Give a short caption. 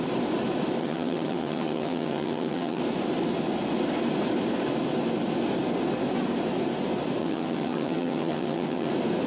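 Steady cabin noise of an Airbus A320-200 in flight after takeoff, heard from inside at a window seat: the engines and the air rushing past the fuselage make one even, deep rush that neither rises nor falls.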